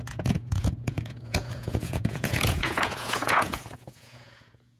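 Picture-book pages being handled and turned: paper rustling and crinkling with sharp flaps and clicks, loudest about three seconds in and stopping about a second later.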